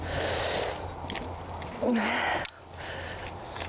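A person sniffing and breathing close to the microphone: two breaths about two seconds apart, the second louder and ending with a brief low voiced sound, with a few small clicks from handling the camera.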